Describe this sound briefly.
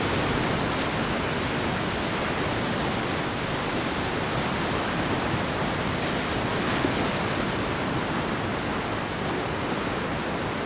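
Ocean surf washing onto a beach: a steady rush of breaking waves that swells and eases slightly.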